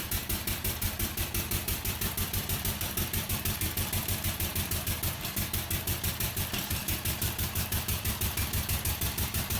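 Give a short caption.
Restored 1905 Orient Buckboard single-cylinder, air-cooled engine. Scattered clicks and knocks come first.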